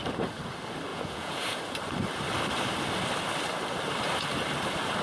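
Wind buffeting the microphone and water rushing along the hull of a small sailboat (a Hawk 20) running downwind through choppy sea, with a short loud burst at the very start and a few faint knocks.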